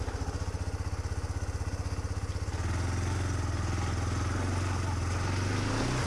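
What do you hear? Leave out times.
Off-road vehicle engine running continuously on a trail ride, its pitch rising and falling as the throttle changes.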